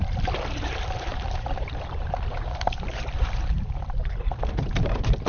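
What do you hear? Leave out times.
Kayak paddle strokes dipping and dripping in calm water, with a steady low rumble of wind on the microphone.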